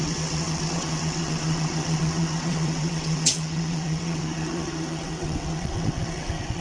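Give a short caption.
Southern Class 171 Turbostar diesel multiple unit drawing slowly into the platform, its diesel engines giving a steady low drone.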